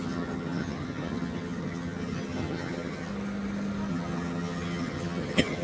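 A boat's engine running with a steady hum that grows louder about halfway through, with a single short knock near the end.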